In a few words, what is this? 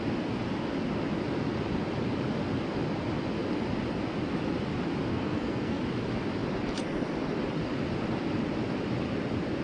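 rushing water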